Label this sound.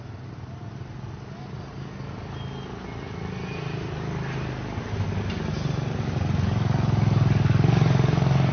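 motorcycle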